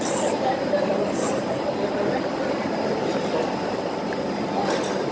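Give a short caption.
Steady murmur of background chatter in a busy food centre, with scattered clinks of a metal fork and spoon against a bowl or plate, a few of them ringing briefly.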